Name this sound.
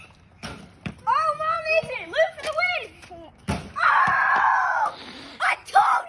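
children shouting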